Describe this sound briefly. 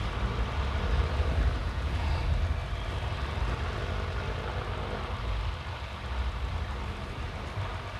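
Steady low rumble of room and background noise, with the rustle of cotton shorts and trousers being pulled from a pile and handled.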